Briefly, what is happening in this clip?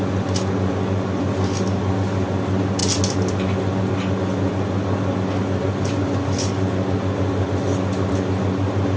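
Scattered light metallic clicks and clinks of tools and chainsaw parts being handled, over a steady low mechanical hum.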